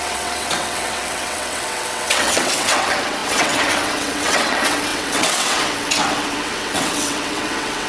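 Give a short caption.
Heavy metal lathe hanging on chains from a forklift's forks, bouncing and swaying in a drop test: chains rattling and metal and wood knocking over and over.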